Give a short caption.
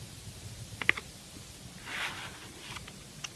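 Card and paper of a handmade picture book being handled.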